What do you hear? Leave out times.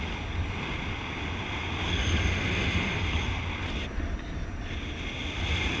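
Wind rushing over the microphone of a paraglider pilot's camera in flight.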